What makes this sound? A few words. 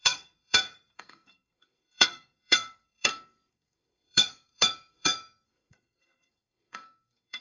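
hammer on anvil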